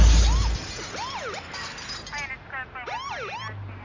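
A loud crash with a shattering sound, then a siren wailing in quick rising-and-falling sweeps, several overlapping and fading away.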